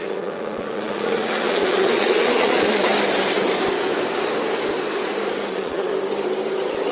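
A 4x4's engine running under load as it drives through a flooded track, heard from inside the cab, with a wide rushing noise that grows louder about a second in.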